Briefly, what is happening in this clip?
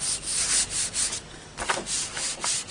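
Hands rubbing briskly back and forth over a scrap of paper laid on an inked rubber background stamp, pressing the stamp's ink onto the card.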